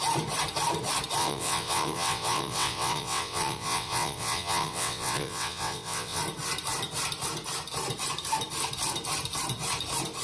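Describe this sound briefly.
Hacksaw with a sharp blade cutting through a bicycle steerer tube clamped in a steerer-tube cutting guide, in steady back-and-forth strokes.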